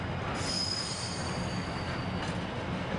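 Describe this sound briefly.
Container freight wagons rolling past with a steady low rumble.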